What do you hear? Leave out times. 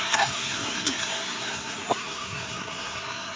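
Spiced oil and masala sizzling in a kadai, stirred with a ladle that clicks and scrapes against the pan. After raw chicken pieces are added, the sizzle is louder.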